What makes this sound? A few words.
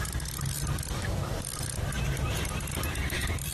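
fishing reel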